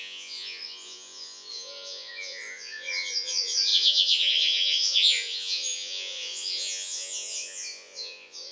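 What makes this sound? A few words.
bird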